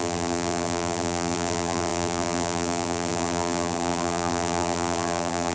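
Shallow mountain river rushing over rocks and a low cascade: a steady, loud rush of water.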